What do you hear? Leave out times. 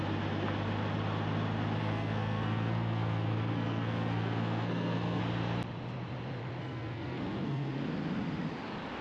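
Diesel engine of a semi-truck pulling a lowboy trailer loaded with a bulldozer, heard from the load as the rig moves slowly: a steady low drone.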